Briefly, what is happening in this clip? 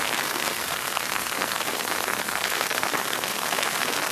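Steady rain falling, an even hiss of drops that does not let up.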